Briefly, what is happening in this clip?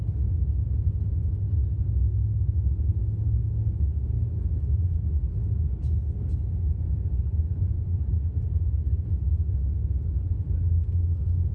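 Boeing 777's twin turbofan engines heard from inside the cabin during takeoff.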